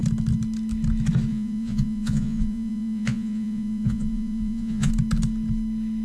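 Computer keyboard typing, keystrokes clicking in irregular bursts, over a steady low sine tone from a ChucK SinOsc oscillator playing through the computer's output.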